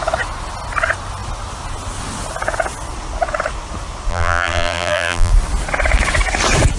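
Baby raccoon chittering: a string of short, high, bird-like chirps, coming more closely together around the middle. A sharp knock sounds near the end.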